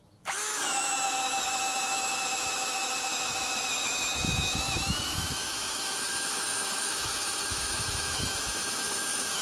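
Yasuka YID318 cordless brushless drill boring a 25 mm spade bit into a meranti board. The motor starts about half a second in with a steady high whine, its pitch stepping up slightly about halfway. The bit chatters in the wood through the middle stretch, and the drill stops just before the end. It bores through without stalling.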